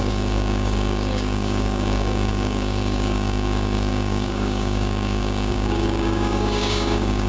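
Steady electrical mains hum and buzz from a public-address sound system: a low drone with a stack of fainter steady tones above it.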